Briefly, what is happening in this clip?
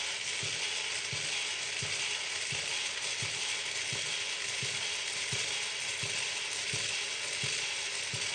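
Small electric motor and gearbox running steadily with a high whirr.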